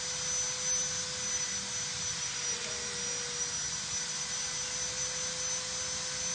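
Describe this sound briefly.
An electric motor running with a steady whine over a hiss of air.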